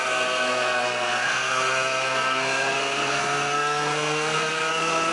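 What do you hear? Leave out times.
Go-kart engine heard from on board, its pitch climbing along the straights and falling away as it slows for corners.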